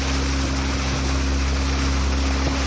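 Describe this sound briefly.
Water rushing and splashing along the hull of a moving motorboat as it cuts through the water, over the steady low hum of the boat's engine.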